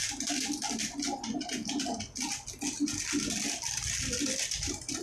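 Bean sprouts and tofu frying in a wok, a dense crackle and ticking, mixed with the crinkle of a plastic seasoning sachet being torn open and shaken over the pan.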